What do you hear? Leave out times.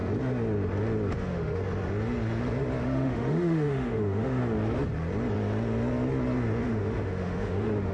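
Motocross dirt bike engine revving, its pitch climbing and dropping over and over as the throttle is opened and closed.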